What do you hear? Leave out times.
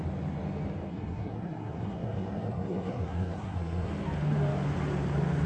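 A pack of ministox, Mini-based stock cars, racing: several small engines running hard at once.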